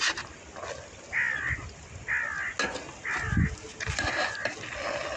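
A crow cawing three times, about a second apart, with a single sharp click between the second and third caw that is the loudest sound, plus a few fainter knocks.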